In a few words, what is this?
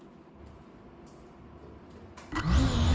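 drone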